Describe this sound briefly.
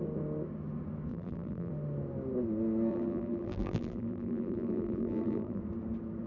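Honda Civic Type R FD2's 2.0-litre K20A four-cylinder engine and exhaust running at steady cruising revs. The note shifts in pitch a few times as the throttle changes, and there are a few sharp clicks.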